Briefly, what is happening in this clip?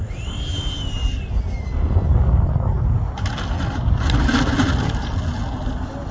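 Electric ducted fan of an RC model jet (Wemotec 100 mm EDF) whining as the model lands.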